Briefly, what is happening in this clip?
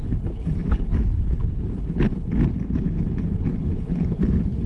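Riding a bicycle: a steady low rushing of wind and road noise on the microphone, with scattered light clicks and rattles from the bike.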